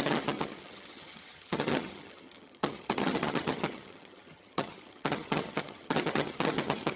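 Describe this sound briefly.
Aerial fireworks display.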